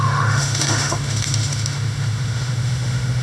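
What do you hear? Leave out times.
Chickens in their run.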